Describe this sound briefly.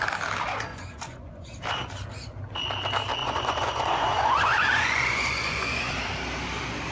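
Brushless electric motor of a Traxxas Slash 4x4 RC truck (Castle Sidewinder 3 system with a four-pole motor) whining as it accelerates at full throttle, with tyre and drivetrain noise.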